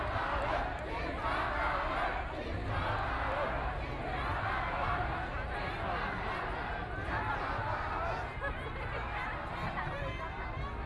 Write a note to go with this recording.
University students occupied the Executive Yuan, Binaural recordings